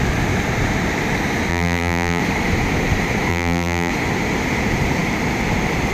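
Steady rushing of river water pouring over a low concrete weir.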